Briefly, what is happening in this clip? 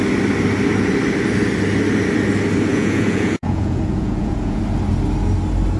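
Diesel engine of a Vögele asphalt paver running steadily at close range.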